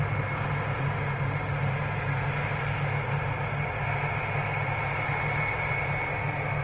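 New Holland FR 9080 self-propelled forage harvester working, chopping sorghum: a steady heavy engine hum with a thin, steady high whine over it.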